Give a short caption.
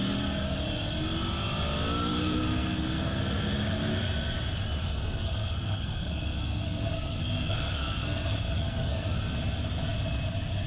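Sport motorcycle engine pulling hard, its pitch climbing as the rider accelerates out of the bends and dropping sharply at gear changes or throttle-off, several times over. A steady low rumble of wind on the microphone runs underneath.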